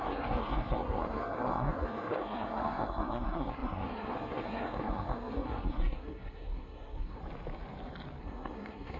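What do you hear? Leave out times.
A 1/10-scale RC crawler's 45-turn brushed 540 motor and geared drivetrain running as it climbs over rock and gravel, with a low whine that wavers with the throttle and wind on the microphone. The sound is slowed to half speed along with the footage.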